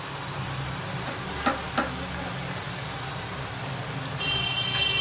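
Small potato and gram-flour pakoras deep-frying in hot mustard oil in a kadhai: a steady sizzle with a few sharp pops.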